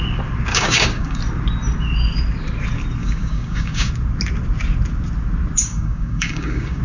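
Hands handling a small-engine spark plug wire and its boot on an ignition coil: a brief rustle early on and a few light clicks near the end, over a low steady background with faint high chirps.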